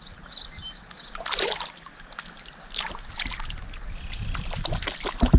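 Creek water sloshing and splashing around a hand as a small northern pike is held in the shallows and let go, in a few short splashes.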